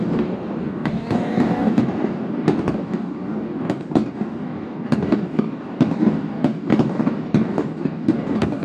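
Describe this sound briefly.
Fireworks display.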